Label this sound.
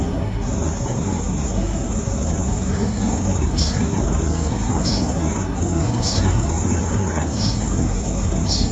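insect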